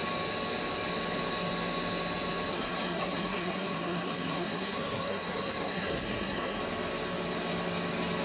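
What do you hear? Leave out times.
TM-26120G centre lathe running with a steady drive hum while its tool cuts the steel hollow bar.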